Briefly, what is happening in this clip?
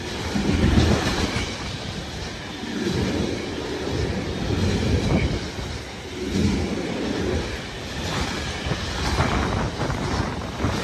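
Intermodal freight train of pocket wagons loaded with semitrailers passing close at speed.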